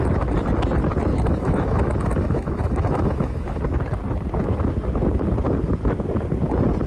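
Wind buffeting the microphone on the deck of a moving ferry, a loud, gusty rumble, with the rush of the boat's wake churning alongside.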